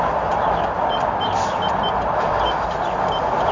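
Short high beeps from a handheld card payment terminal's keypad as keys are pressed, about six over a few seconds, over a steady background hiss.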